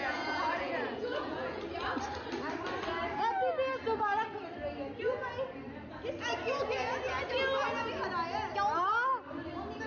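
Several women's voices talking over each other in lively group chatter in a room.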